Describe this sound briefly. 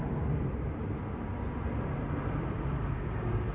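Air Mauritius twin-engine Airbus widebody jetliner climbing out on departure.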